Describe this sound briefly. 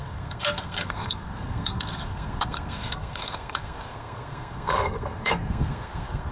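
Small metal coffee-kit cups and lids clinking and clicking as they are handled.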